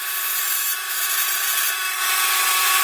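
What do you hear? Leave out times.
An angle grinder drives a flexible shaft with a steady, multi-pitched whine.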